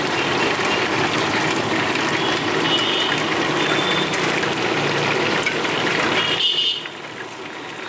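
Steady road traffic noise with vehicle engines running and a few short high beeps, turning abruptly quieter about six and a half seconds in.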